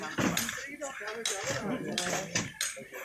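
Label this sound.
stones knocking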